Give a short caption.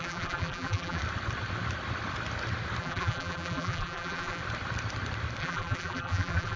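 Small 150 cc Yamaha motorcycle engine running steadily at highway cruising speed, heard from on board with wind noise.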